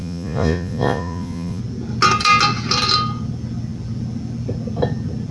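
Metal cookware clinking and knocking as cut vegetable pieces are lifted from a metal colander and dropped into a Bundt pan: two light knocks, then a loud cluster of ringing clinks about two seconds in, and a few soft taps near the end.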